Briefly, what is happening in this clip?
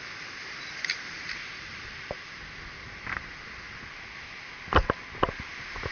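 Steady rush of water discharging from the dam's outlet into the channel far below.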